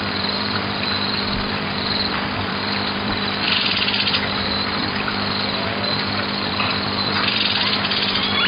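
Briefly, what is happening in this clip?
Bush ambience: insects buzzing in short spells and a few scattered bird calls, over a steady low hum.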